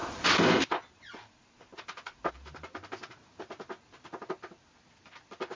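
Kitchen knife chopping a jalapeño on a cutting board: light, rapid taps in several short runs.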